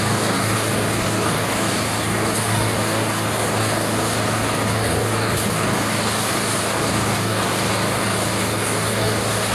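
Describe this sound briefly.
Multi-purpose chopper/shredder machine running continuously while fibrous husks are fed through it: a loud, steady mechanical drone with a constant low hum.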